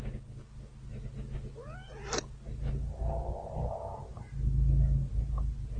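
A short animal call with arching, gliding pitch about two seconds in, over a steady low electrical hum.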